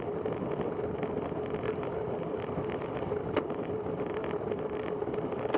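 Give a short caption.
Steady rush of wind on the microphone of a camera on a road bicycle riding at about 24 to 30 mph, mixed with road noise, over a steady hum.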